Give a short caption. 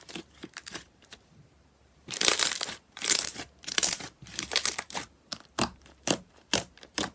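Slime being squeezed, folded and stretched by hand, giving off rapid bursts of crackling and popping.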